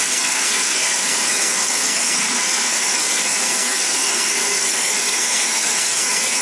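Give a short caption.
Sawmill band saw running and cutting lengthwise through a log, a steady, unbroken whine and hiss at an even level.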